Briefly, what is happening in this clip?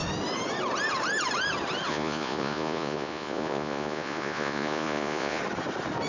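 UK emergency vehicle sirens sweep up and down in pitch, at times two crossing each other, over loud road traffic noise.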